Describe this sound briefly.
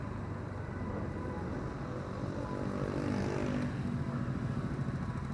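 A Honda scooter's engine running under way, with steady road and wind noise, as it rides among other motorbikes in traffic.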